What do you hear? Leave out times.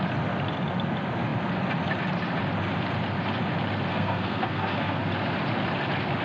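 Heavy ore-handling machinery running: a steady mechanical noise with a constant low hum, unchanging throughout.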